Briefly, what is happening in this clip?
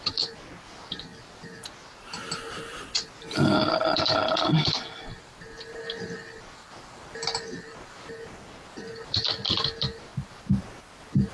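Computer keyboard typing and mouse-style clicks in scattered clusters, heard through a video-call microphone.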